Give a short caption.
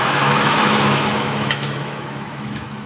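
A road vehicle passing by.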